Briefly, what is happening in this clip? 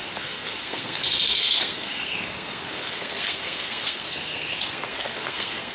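Jungle ambience of forest insects: a steady high-pitched drone.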